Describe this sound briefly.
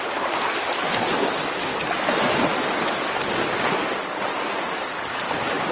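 Ocean surf rushing and washing as waves break.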